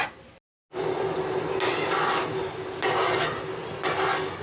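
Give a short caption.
A steel spoon scraping and clinking against a metal pot as milk is stirred while it curdles for paneer, in a string of sharp, irregular scrapes.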